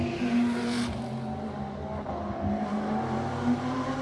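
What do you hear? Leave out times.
Racing car engines rising and falling in pitch as they brake, shift down and accelerate again, one car after another. Several close passes bring short louder bursts.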